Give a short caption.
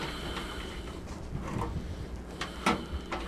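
Small cardboard accessory box being worked out from the bottom of a Fractal Design Focus G PC case: a few scattered knocks and scrapes against the case.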